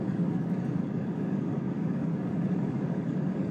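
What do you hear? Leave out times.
Airbus A320's two jet engines at takeoff thrust, heard inside the cabin over the wing during the takeoff roll.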